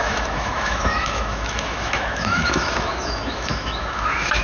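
Two dogs moving through leaf litter and twigs: soft rustling with a few scattered sharp light cracks of twigs.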